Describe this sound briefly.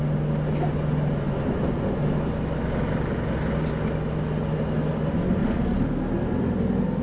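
Engine and drivetrain of an Isuzu 2PG-LV290N3 city bus (Isuzu Erga, four-cylinder turbo diesel) as the bus runs.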